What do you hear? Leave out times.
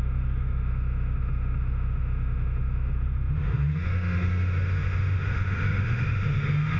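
Arctic Cat snowmobile engine running under throttle.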